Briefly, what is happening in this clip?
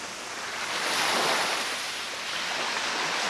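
Small waves breaking on a sandy beach and their wash running up and back over the sand.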